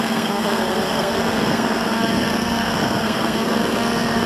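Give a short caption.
Hubsan X4 Pro H109S quadcopter's motors and propellers whining steadily, the pitch wavering as the motor speeds shift.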